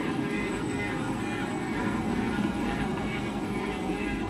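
Tissue paper slitting and rewinding machine running: a steady mechanical drone with a constant low hum.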